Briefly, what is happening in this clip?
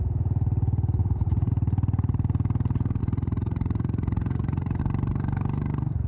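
Motorcycle engine running on the move, a steady low rumble that changes level in steps.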